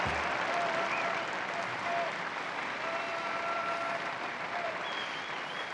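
Large open-air crowd applauding, slowly dying down.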